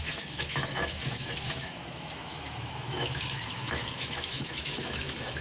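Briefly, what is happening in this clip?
A stone muller (batta) grinding on a flat stone slab (sil-batta), knocking and scraping stone on stone as it crushes amla, chillies, garlic and coriander into a coarse chutney, with bangles clinking on the working wrist.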